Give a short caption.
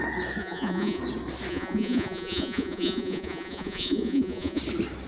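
Several domestic pigeons cooing over and over, their low coos overlapping.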